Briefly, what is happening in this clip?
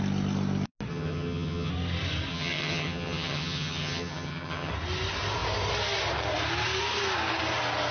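A drift car's engine revving up and down through a drift, its note wavering and climbing and falling, with tyre squeal beneath it.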